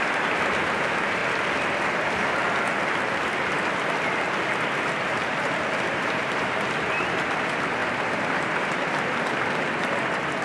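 Large crowd applauding steadily, the applause slowly easing off toward the end.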